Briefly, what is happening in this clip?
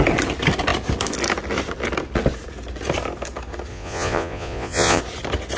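Cardboard trading-card collection box being opened by hand: irregular crinkling, tearing and scraping of cardboard and packaging, with frequent small clicks and knocks.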